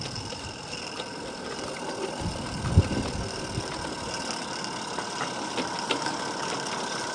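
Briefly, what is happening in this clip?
A Regner 'Konrad' 0-4-0T live-steam garden-railway locomotive running, with steam hiss and clatter.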